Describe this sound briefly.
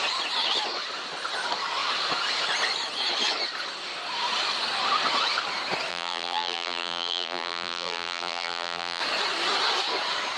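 Radio-controlled 4WD off-road buggies racing: a steady high-pitched whine from their motors, with many short rises and falls in pitch as the cars speed up and slow down.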